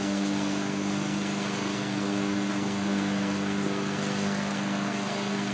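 A steady machine hum with a low, unchanging pitch.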